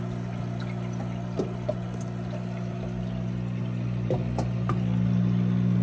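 Aquarium filter running: water pouring from its outflow into the tank over a steady pump hum, with a few small clicks and splashes.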